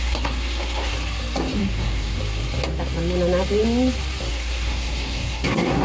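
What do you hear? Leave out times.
Chicken pieces sizzling in a hot metal wok as they are stirred with a fork, the tines scraping and clicking on the pan.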